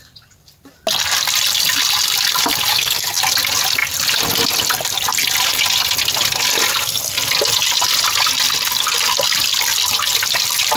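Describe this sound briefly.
Tap water running into an aluminium pot and splashing over tilapia as hands wash the fish.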